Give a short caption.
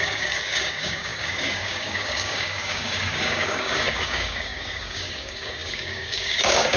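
A battery-powered Thomas TrackMaster toy engine switched on and running along plastic track, a steady small-motor whine with the rattle of wheels on the track.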